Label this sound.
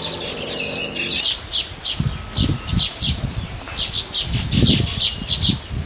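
weaver birds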